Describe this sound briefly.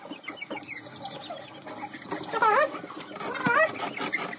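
German shorthaired pointer puppy squeaking and crying while its nails are clipped: a fast string of high squeaks.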